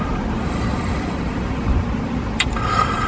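Low steady vehicle rumble heard inside a van's cabin, with a single sharp click about two and a half seconds in.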